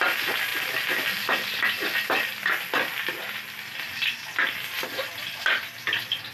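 Garlic sizzling as it is sautéed in a wok, with a spatula scraping and knocking against the pan about two or three times a second. The sizzle grows gradually quieter.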